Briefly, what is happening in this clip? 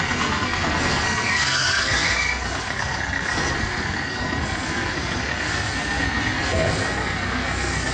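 Eicher truck's diesel engine idling steadily.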